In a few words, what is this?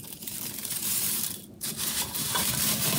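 fried onions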